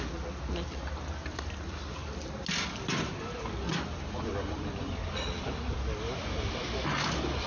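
A butane torch lighter being clicked and fired at a cigar's foot: three short sharp bursts a little under halfway through, then a longer hissing burst of about half a second near the end, over low background chatter.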